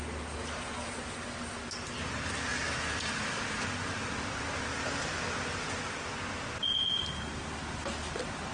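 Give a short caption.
Tap water running from a push tap into a stainless steel sink and over a sponge held in the stream, as a steady splashing hiss with a low hum under it. A few sharp clicks, and a short high beep late on.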